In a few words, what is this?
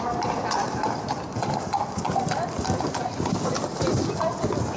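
horse hooves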